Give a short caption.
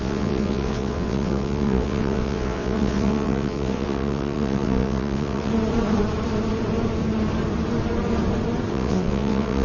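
Honeybees buzzing at a hive entrance, with many bees flying in and out together and making a steady, dense hum.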